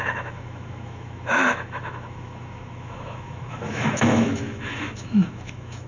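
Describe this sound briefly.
A woman's wordless, disgusted groan.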